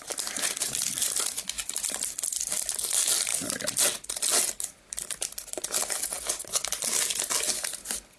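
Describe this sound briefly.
Plastic Pokémon booster pack wrapper crinkling loudly as it is torn open.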